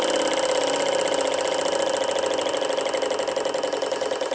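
Brook Gryphon half-horsepower single-phase capacitor-start induction motor running free with nothing on its pulley: a steady hum with a fast, even pulse through it.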